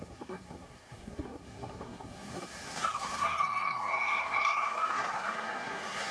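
A Buick station wagon's 5.7-litre rear-wheel-drive V8 revving hard while it spins its rear tires in donuts. A loud, steady tire squeal comes in about two and a half seconds in and is loudest for the next couple of seconds.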